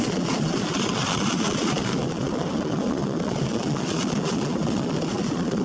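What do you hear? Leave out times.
Small lake waves breaking and washing up a sandy beach: a steady, unbroken rushing surf.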